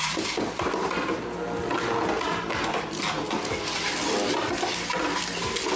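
Infinity Nado battle tops spinning and clashing in a plastic stadium: a busy run of sharp clicks and knocks as they hit each other and the arena walls.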